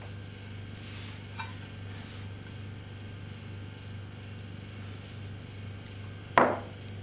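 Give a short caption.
Hands handling a raw chicken breast in a metal baking pan: faint handling noises and light clicks.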